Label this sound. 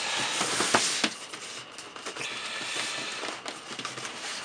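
plastic wrap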